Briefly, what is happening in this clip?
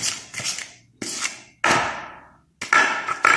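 Broken slate-pencil pieces clattering and crunching in a plastic tub as they are tipped in and stirred, in irregular bursts with short pauses.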